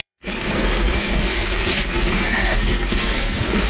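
Wind buffeting an action camera's microphone on a mountain-bike climb, a steady low rumble with rustling over it, after a brief dropout to silence just after the start.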